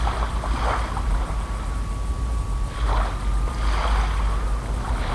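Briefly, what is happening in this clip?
Wind buffeting the microphone.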